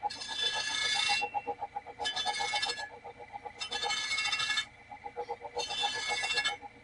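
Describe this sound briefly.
Edge of a circular meat-slicer blade pressed against the spinning wheel of a sharpening machine in short passes.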